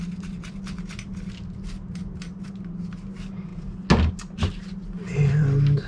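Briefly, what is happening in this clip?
Scattered light clicks and taps of bicycle drivetrain parts and tools being handled.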